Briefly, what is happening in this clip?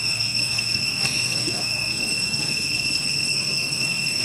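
Steady, high-pitched drone of insects, holding one unchanging pitch throughout.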